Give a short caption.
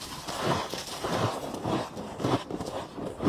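Powdery freezer frost crunching and squeaking as mouthfuls are bitten and chewed, close to a clip-on microphone, with gloved hands scraping up more of the frost between bites.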